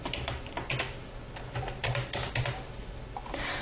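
Typing on a computer keyboard: faint, irregular keystrokes in small clusters with short pauses between them, as a password is entered.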